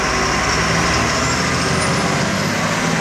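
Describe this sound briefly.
Fire trucks' diesel engines running.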